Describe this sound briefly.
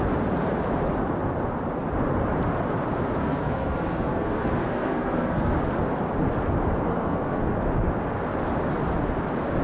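Whitewater rapids at high water rushing close around a kayak.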